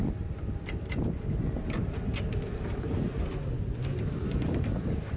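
Loud, steady low rumble with scattered light taps and clicks from a speed square and pencil being worked along framing lumber.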